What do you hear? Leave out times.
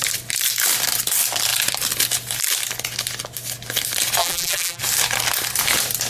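Wrapper of a 2021 Bowman trading card pack crinkling and tearing as it is ripped open and handled, a dense run of crackles that comes and goes.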